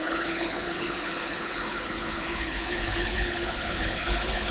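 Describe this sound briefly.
Electric-converted MTD Yard Machines lawn tractor driving across grass: the steady whine of its 24-volt winch drive motor under speed-controller drive, wavering a little in pitch, over a low rumble.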